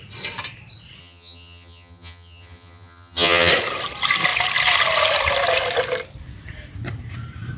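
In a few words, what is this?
pouring water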